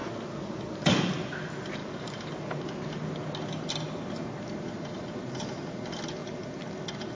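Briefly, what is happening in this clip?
Scattered clicks, taps and clattering of metal tools being handled at a workbench while a drill bit is fitted into the chuck of a drill mounted in a drill stand.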